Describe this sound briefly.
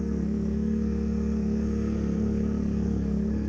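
Can-Am ATV's V-twin engine running under way, its pitch rising and falling with the throttle several times.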